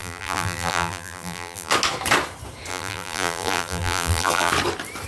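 Irregular scuffs, taps and crunches from a black Labrador playing with a barefoot man on a concrete floor. The loudest cluster comes about four and a half seconds in.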